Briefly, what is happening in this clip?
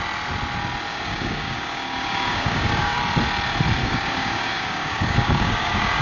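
Polishing head of a CNC tank polishing machine, its spinning polishing wheel running against a rotating stainless steel tank: a steady machine hum with several whining tones over a low rumble.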